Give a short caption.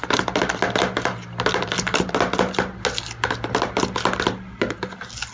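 Plastic spatula stirring sticky glue slime in a plastic bowl as borax activator is mixed in: a fast run of wet clicks and scrapes, with a few short pauses.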